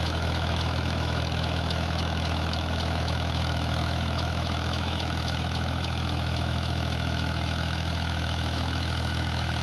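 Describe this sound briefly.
Powertrac Euro 50 tractor's three-cylinder diesel engine running steadily while it pulls a rotavator through wet mud.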